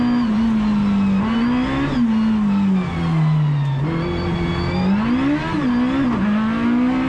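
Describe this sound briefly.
Autobianchi A112 race car's four-cylinder engine heard from inside the cabin, revving hard and falling back again and again through the gears. At several points it gives a quick run of short rev blips.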